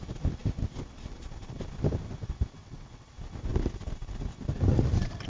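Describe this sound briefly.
Soft, irregular knocks and taps of painting tools and a palette being handled on a work table as a color is mixed.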